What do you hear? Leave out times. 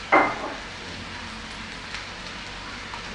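Metal spatula scraping and clanking against a steel wok while stir-frying rice.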